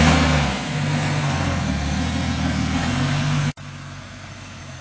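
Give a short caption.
Jeep TJ Wrangler engine crawling a rutted four-wheel-drive climb, running low and steady between revs.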